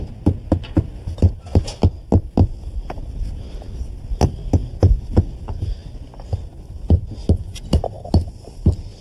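Clay bricks being set by hand onto a stone-dust bed, giving irregular sharp knocks and clacks, several a second, with a couple of short pauses.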